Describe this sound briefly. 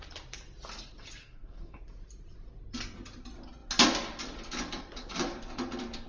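Irregular clicks and clanks of handling at metal mailboxes.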